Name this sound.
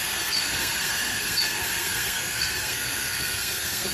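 steam locomotive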